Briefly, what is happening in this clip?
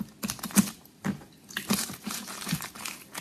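Irregular light clicks and crinkles from a bamboo sushi rolling mat and a sheet of nori being handled as a sushi roll is shaped and rolled.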